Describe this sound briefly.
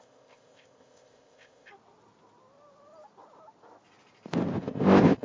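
Backyard hens and ducks.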